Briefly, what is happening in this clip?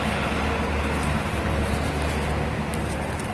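A steady low rumble of background noise.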